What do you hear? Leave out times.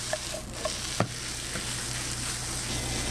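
Fried rice sizzling in a hot nonstick frying pan as a wooden spatula stirs and scrapes it, with frequent sharp knocks of the spatula against the pan, over a steady low hum.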